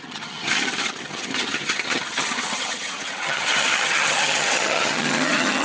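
Renault Mégane RS rally car approaching at speed. Several sharp exhaust pops come in the first two seconds or so. Near the end the engine gets louder and rises in pitch as it accelerates past close by.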